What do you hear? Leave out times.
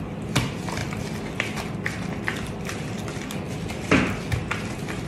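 Soft squishes and light taps of oiled, gloved hands pressing and folding dough on a granite countertop.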